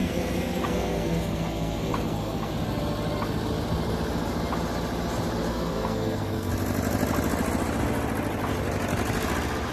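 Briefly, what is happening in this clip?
Massey Ferguson 202 Workbull industrial tractor's engine running steadily while the tractor pushes snow with its front blade, its pitch shifting a few times.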